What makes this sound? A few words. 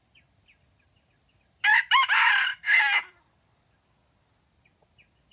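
rooster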